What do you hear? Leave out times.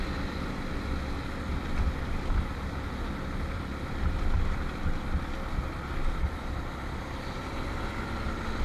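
Motorcycle engine running while riding along a road, under a low rumble of wind on the microphone.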